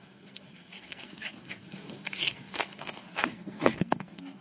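Two small dogs play-fighting on grass, panting and scuffling in quick, irregular bursts that start about half a second in.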